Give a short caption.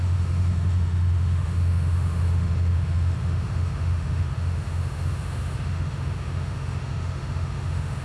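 A parked delivery box truck's engine idling.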